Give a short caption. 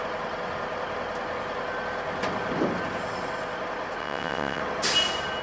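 Heavy diesel mining machines running: a loader tips a bucket of rock salt into a haul truck's bed.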